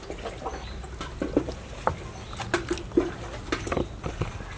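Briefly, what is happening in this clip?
Metal spoon clicking and scraping against a plastic bowl, with wet squelching, as a whole chicken is turned in liquid batter.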